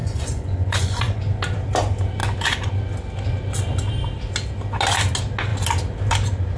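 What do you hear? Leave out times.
Steel spoons clinking and scraping against a stainless steel tumbler and a metal kadai as roasted semolina is scraped out of the tumbler and stirred, in irregular clicks and scrapes. A steady low hum runs underneath.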